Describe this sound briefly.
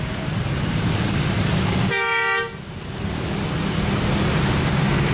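Indonesian bus telolet horns playing four bursts of rapid, chiming multi-note toots.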